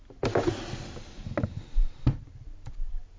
Sound effects > Objects / House appliances
Wooden Drawer 11
wooden, open, drawer